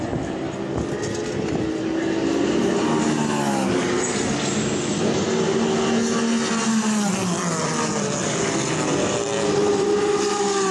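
Racing car engines running at high revs, their pitch sweeping down about three times, as cars pass on the circuit.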